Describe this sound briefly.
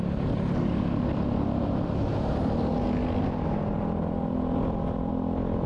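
Motor scooter engine running steadily while riding along a road, its pitch rising and falling a little with the throttle.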